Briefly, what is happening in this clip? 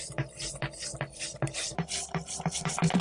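Kinetic sand being cut and scraped with a stick and a craft knife, a series of soft crunching scrapes.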